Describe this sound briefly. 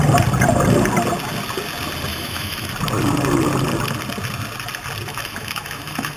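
Scuba diver's exhaled bubbles gurgling from the regulator, heard through the underwater camera housing, in two long spells with a few sharp clicks.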